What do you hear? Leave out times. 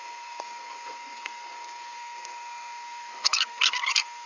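Short high-pitched squeaks from hands working thin birch panels and a squeeze bottle of wood glue while the panels are glued into a box.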